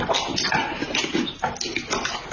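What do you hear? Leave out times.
Close-up eating sounds: noodles slurped and food chewed.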